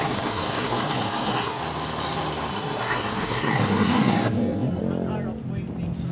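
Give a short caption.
Motor of a small grinding machine running steadily with a low hum, as a knife blade is worked against its wheel.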